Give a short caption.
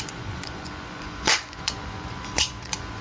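Toy cap gun firing.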